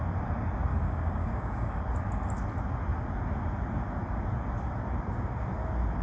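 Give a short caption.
Steady low rumble and hiss.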